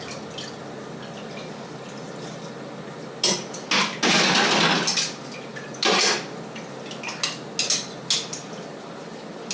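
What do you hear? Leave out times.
Dishes, pans and cutlery clinking and clattering in a kitchen sink as they are washed by hand, in many short, irregular knocks.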